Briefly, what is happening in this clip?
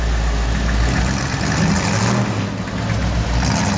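Ford 302 V8 in a 1953 Ford F-100 pickup, running just after starting.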